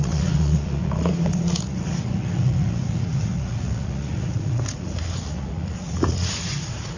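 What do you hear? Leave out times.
Hands raking and crumbling dry dirt in a plastic tub.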